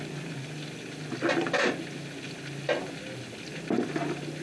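A few short knocks and scrapes of metal cookware, the loudest a quick double clatter about one and a half seconds in, over a faint low hum.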